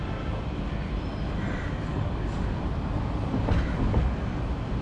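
Road vehicle noise: a steady low rumble with traffic hiss, and a few sharp knocks or rattles a little before four seconds in.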